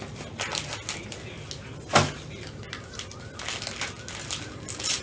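Hands handling cellophane-wrapped trading card boxes: scattered plastic crinkling and small clicks, with one sharper knock a little under two seconds in.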